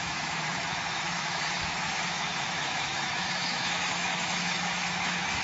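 Mercedes-Benz O350 Tourismo coach's diesel engine running steadily, a low even hum under a constant hiss.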